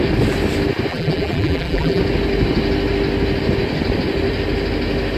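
The passenger ferry MV Ali Cat's diesel engines running steadily as the boat comes alongside the pier: a low drone with a steady hum on top.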